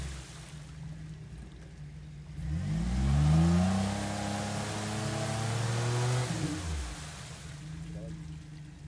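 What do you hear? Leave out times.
Jeep Wrangler's engine revving hard in about five separate bursts, each rising and falling in pitch, with a hiss of spraying mud and water as the tyres spin in a deep mud pit.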